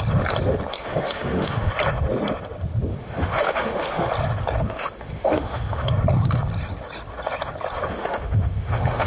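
Sea water slapping and washing against the hull of a small boat in uneven low surges, with a faint, regular ticking a few times a second.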